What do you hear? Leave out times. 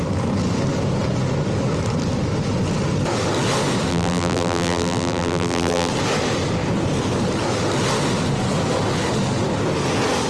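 A pack of figure-8 race cars running together at parade pace on the pre-race laps.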